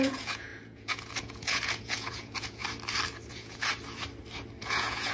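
A fried corn dog being rolled and pressed through granulated sugar on a plate: a run of short, irregular, gritty scratching rustles.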